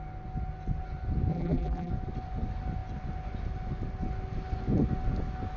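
Railway level-crossing alarm sounding one steady tone, over a loud, uneven low rumble as an EF81 electric locomotive approaches in the distance.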